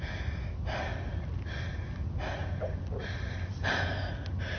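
A woman breathing hard, soft airy breaths coming about once a second, winded after the timed workout of the challenge.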